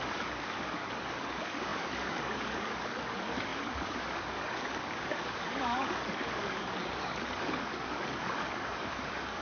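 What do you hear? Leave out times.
River current flowing: a steady, even wash of moving water.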